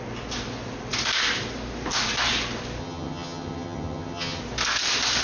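Steady low hum of room tone with a few soft scuffs, then a quick run of shuffling footsteps starting a little past four seconds in.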